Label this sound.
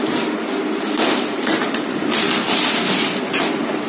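plastic wrap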